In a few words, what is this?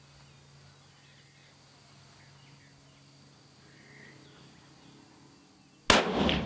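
rifle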